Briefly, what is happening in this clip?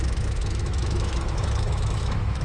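Boat engine running under way, with wind blowing across the microphone and water rushing past the hull.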